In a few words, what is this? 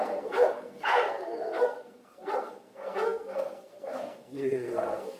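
dog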